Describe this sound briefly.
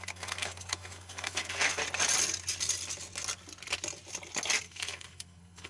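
Thin plastic bag crinkling as it is opened and handled, with light clicks and clinks of plastic radiator pipe covers tipped out onto the bench.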